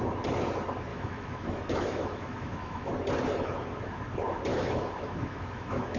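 Squash ball being hit solo: five sharp smacks of racket and ball against the court wall, evenly spaced about every second and a half, each with a brief echo.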